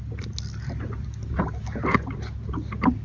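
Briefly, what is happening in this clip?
Choppy sea water slapping and lapping against the side of a small boat in irregular splashes, over a steady low rumble.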